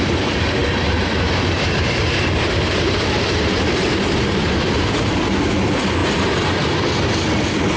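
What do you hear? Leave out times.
Tank cars and boxcars of a mixed freight train rolling past, a steady rumble with the clatter of steel wheels on the rails.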